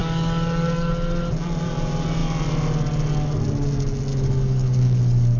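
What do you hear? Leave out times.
Car engine heard from inside the cabin, accelerating hard through the gears on a drag run.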